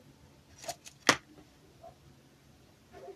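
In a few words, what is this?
calls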